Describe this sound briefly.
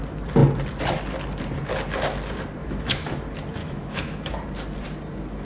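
Food-prep handling sounds: napa cabbage leaves and plastic packaging rustling, with scattered light knocks of plastic containers.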